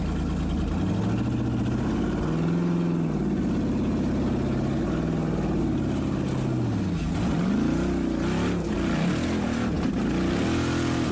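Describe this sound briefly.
Formula offroad racing car's engine running hard.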